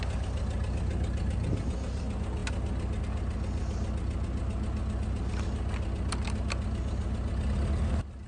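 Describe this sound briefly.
Ford 8N tractor's four-cylinder engine running steadily with a low, even rumble as the tractor is driven.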